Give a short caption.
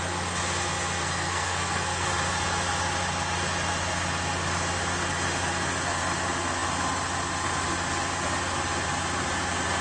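Fire engine's motor running steadily at a fast idle to drive its water pump, feeding the connected hoses: an even, unbroken drone with a faint steady whine above it.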